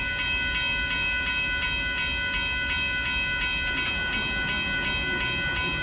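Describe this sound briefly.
Railroad crossing warning bell ringing steadily, a high, many-toned clang.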